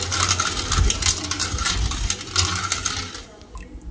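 Steel ladle stirring and scraping against the bottom of a stainless steel bowl of colostrum milk, grating over sugar that has not yet dissolved. The stirring stops about three and a half seconds in, leaving a few faint clicks.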